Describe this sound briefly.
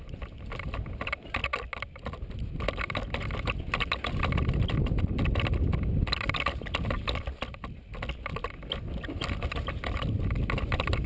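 Downhill mountain bike descending fast.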